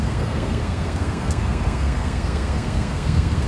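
City street ambience: a steady low rumble of traffic with a few faint, high chirps over it.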